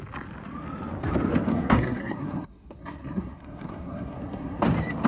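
Golf cart driving on an asphalt street: a noisy rush of tyre and drive noise, with a sharp knock about two seconds in, a sudden drop near three seconds, and a few more knocks near the end.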